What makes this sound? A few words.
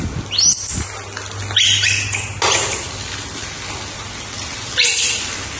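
monkey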